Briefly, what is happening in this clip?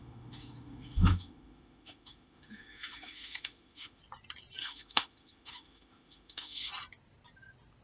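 Small silver-coloured craft embellishment pieces clinking and scraping together as they are tipped from a small plastic container into a palm and sifted by fingers, with scattered light clicks and rustles.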